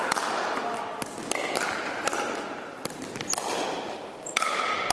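Pickleball being played in a gymnasium: a string of sharp hits of paddles on the plastic ball, ringing in the hall, with players' voices in the background.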